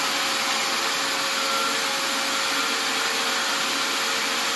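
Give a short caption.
Shop vacuum running steadily, hooked by hose to a long-reach drywall sander.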